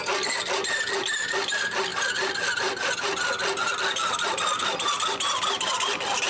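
Wooden-handled handsaw cutting through the end of a wooden hammer handle where it sticks out of a brass hammer head, in fast even back-and-forth strokes with a ringing whine that slowly falls in pitch. It stops suddenly near the end as the stub is cut through.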